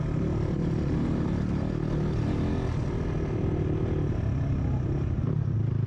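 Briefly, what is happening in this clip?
Motorcycle engine running under way, its pitch shifting as the revs change, over low rumble and wind noise.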